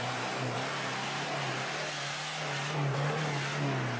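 Engine of a modified Toyota off-road pickup revving hard and held at high revs as the truck works through a dirt course section, with a dense rush of noise from the driveline and tyres over it.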